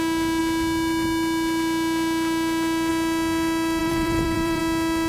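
A loud, steady whine at one unchanging pitch with many overtones, held without a break.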